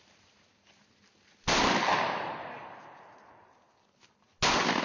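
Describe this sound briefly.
Shotgun shots at a quail hunt.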